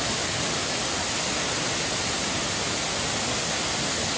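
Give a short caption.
Waterfall pouring into its plunge pool.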